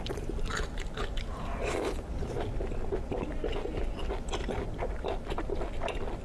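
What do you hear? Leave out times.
Close-miked eating: a person biting and chewing chewy braised food, with a dense, irregular run of wet smacks and sharp clicks from the mouth.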